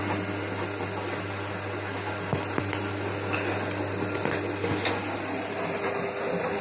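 Gorenje WA 50050 front-loading washing machine running a wash cycle: a steady motor hum under the swish of wet laundry turning in the drum, with a few sharp clicks between about two and a half and five seconds in.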